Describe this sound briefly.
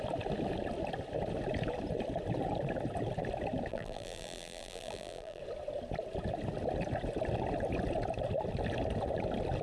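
Scuba regulator breathing heard underwater.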